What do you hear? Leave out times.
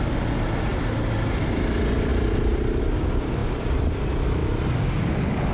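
BMW G650 Xcountry's single-cylinder engine running under way.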